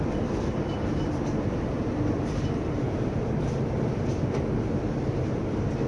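Steady low rumble and hiss, the running background noise aboard a cruise ferry, with a few faint ticks.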